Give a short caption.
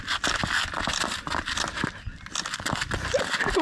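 Plastic snack bag crinkling and rustling in quick irregular bursts as burros push at it to get food.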